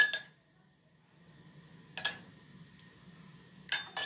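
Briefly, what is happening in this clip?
Hands rolling and rubbing moistened semolina into small grains against a clay dish: a soft scraping rustle.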